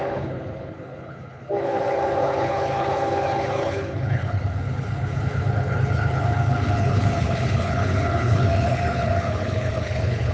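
Florida East Coast Railway freight locomotive's air horn: the end of one blast, then a second blast about one and a half seconds in, held for a couple of seconds, sounding for the grade crossing. After that comes the low diesel engine rumble and the rolling rush and clatter of the intermodal train passing close by.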